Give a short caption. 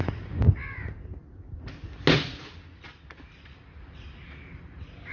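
Crows cawing repeatedly in runs of short calls.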